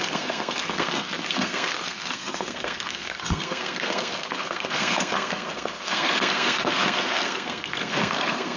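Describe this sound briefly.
Cardboard box being opened: a blade slits the packing tape and the flaps are pulled back, with sharp scrapes and clicks.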